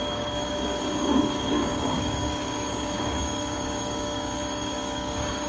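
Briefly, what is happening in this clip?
Small red pressure washer running with a steady hum, its spray hitting a plastic trash can now and then.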